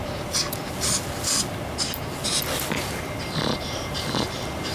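Grooming scissors snipping and scratching at a Persian cat's matted fur: short, irregular snips with faint rustling, the clipper switched off.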